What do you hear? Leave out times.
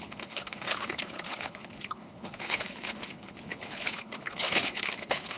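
Two people chewing Takis Fuego rolled tortilla chips with mouths close to the microphone: a dense, irregular run of loud crunches.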